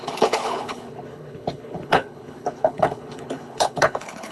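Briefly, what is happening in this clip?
Computer parts being handled and fitted during a PC build: irregular clicks, taps and knocks of metal and plastic components, with stretches of scraping and rustling.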